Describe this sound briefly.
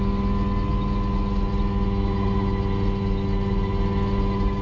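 Turbine engine of a Mosquito helicopter running steadily, a constant multi-tone whine over a low rumble.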